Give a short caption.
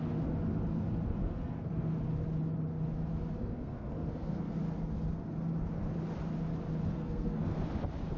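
A 2018 Nitro Z20 bass boat runs at steady speed through choppy lake waves, its outboard motor droning evenly. Wind noise on the microphone and water rushing and slapping at the hull run throughout, with spray splashes now and then.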